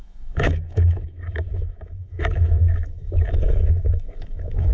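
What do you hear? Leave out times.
Muffled underwater sound heard through a camera housing.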